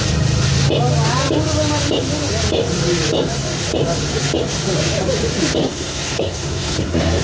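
Metal spatula and ladle striking and scraping a wok in a steady rhythm, a little under two strikes a second, as noodles are stir-fried and tossed, over a constant sizzle from the hot pan.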